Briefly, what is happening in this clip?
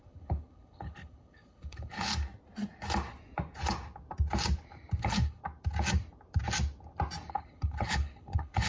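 Chef's knife dicing raw carrots on a wooden cutting board.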